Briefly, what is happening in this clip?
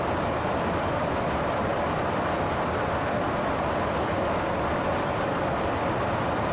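Steady, loud cabin noise inside a KC-135 Stratotanker in flight: the drone of engines and rushing air, with a steady hum running through it.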